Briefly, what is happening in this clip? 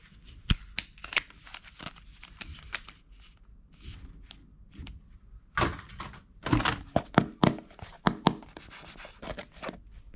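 Plastic toy guns being handled and rummaged in a cardboard box: irregular clicks, knocks and rattles of hard plastic.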